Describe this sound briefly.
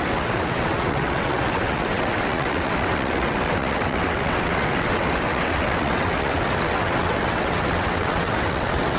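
Waterfall: fast river water rushing and churning over rock ledges at the head of the falls, a loud, steady rush with no let-up.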